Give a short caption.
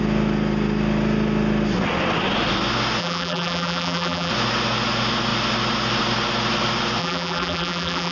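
Cub Cadet Ultima ZT2 zero-turn mower engine starting and running steadily, test-run after a spindle replacement to check for vibration.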